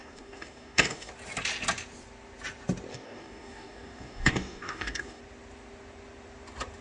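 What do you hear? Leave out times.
Plastic parts of a 1997 Ford F-150 instrument cluster being handled and fitted together: scattered clicks, knocks and light taps.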